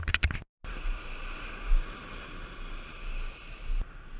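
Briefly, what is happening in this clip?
Ocean surf washing up the beach, with wind rumbling on the microphone in uneven gusts.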